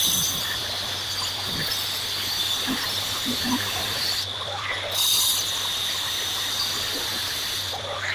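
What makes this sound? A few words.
angle grinder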